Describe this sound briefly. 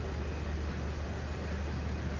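Passenger ferry's engine droning steadily, a deep hum under the rushing of the churning wake and wind.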